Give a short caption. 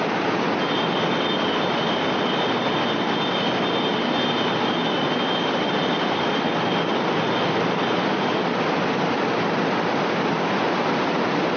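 KTM Komuter electric multiple-unit train standing at the platform, its onboard equipment giving a steady hum and rush.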